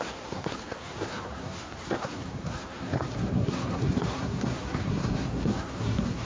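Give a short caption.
Footsteps of a person walking along a sandy forest path, a series of irregular soft steps.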